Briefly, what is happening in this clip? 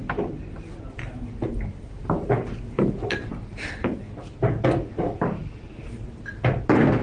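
Rapid blitz chess play: irregular sharp knocks of chess pieces set down on the board and presses of a chess clock's buttons, several in quick succession at times.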